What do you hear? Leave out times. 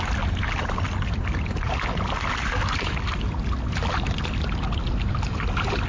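Water lapping and sloshing around a fishing kayak.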